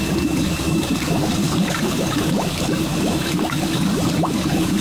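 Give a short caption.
Water pouring and splashing steadily into a fish tank, with small splashes from fish moving in shallow water in a mesh net as a hand stirs them. A thin steady whine runs underneath.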